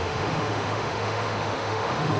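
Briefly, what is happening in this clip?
Concrete block plant's handling machinery running, the rack elevator beside the curing racks: a steady mechanical noise.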